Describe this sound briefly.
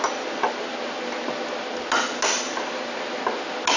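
Hammer tapping a cold chisel against the half-circle retaining clips on the U-joint caps of a Dana 44 front axle shaft, to knock the clips off. Sharp metallic taps come in small groups.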